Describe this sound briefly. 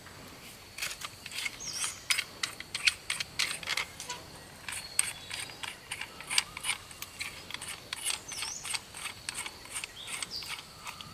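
A knife whittling a wooden stick.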